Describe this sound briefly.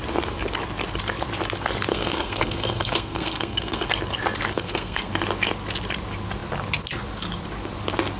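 Chewing and crunching of crispy fried food, a run of small crisp clicks.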